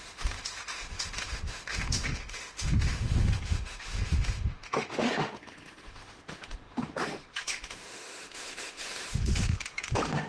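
Aerosol spray paint can hissing in spurts over a panel, mixed with knocks and handling noise. Near the end, a sheet of paper rustles and rubs as it is laid on the wet paint and pressed flat by hand.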